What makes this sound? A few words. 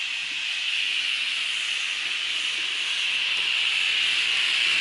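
steam locomotive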